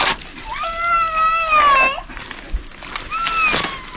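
Three high-pitched, drawn-out animal cries, each sliding in pitch; the longest lasts about a second and a half and wavers at its end. A couple of short, sharp knocks come between them.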